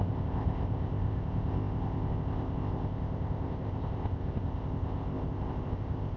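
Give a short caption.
T-10M light aircraft's engine and propeller in flight, a loud steady drone heard inside the cockpit, with rushing airflow.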